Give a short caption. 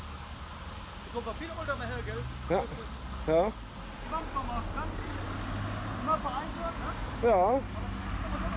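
Road traffic passing a parked car.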